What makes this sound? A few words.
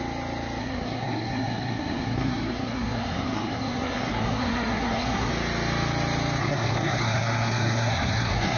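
lawn mower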